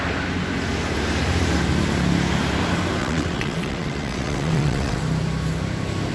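Motor vehicle engine running steadily with a low hum that shifts a little in pitch, under a constant hiss.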